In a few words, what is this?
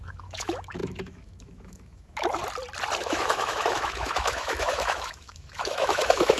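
water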